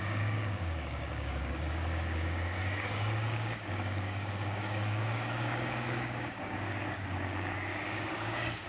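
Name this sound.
tractor engine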